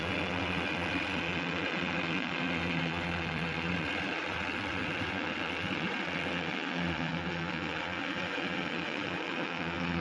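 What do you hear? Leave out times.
Sonalika DI-50 RX tractor's diesel engine running steadily, with an even drone.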